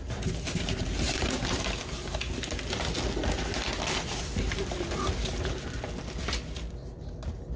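Cardboard shipping box and paper insert being handled: a dense rustling and crackling that thins out about six and a half seconds in.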